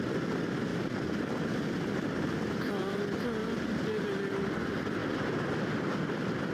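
Motor scooter riding at speed, heard from the rider's seat: a steady rush of wind on the microphone mixed with the engine and tyre noise.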